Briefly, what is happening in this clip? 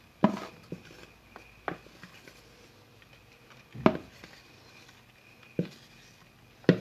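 Wooden spoon working a bulgur salad in a plastic bowl and scraping it out into a glass dish.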